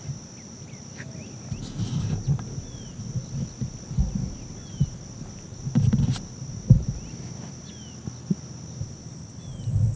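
Steady high-pitched insect chorus, crickets, in a field at dawn, with a faint short falling chirp every two seconds or so. Scattered soft low thumps and rustles run underneath, loudest about five and a half to six and a half seconds in.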